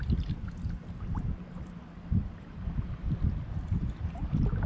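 Shallow seawater sloshing and splashing around the legs and hands of a person wading knee-deep, with wind rumbling on the microphone. There is a short, sharper splash near the end.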